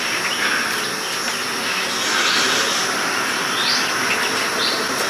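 Insects droning steadily at a high pitch, with a few short chirps, over the steady hiss of a lit gas stove burner.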